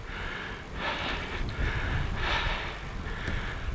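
A cyclist's heavy breathing while riding, about four breaths a second or so apart, over a steady low rumble of wind on the microphone and tyres on the road.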